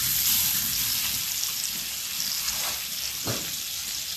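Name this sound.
frying food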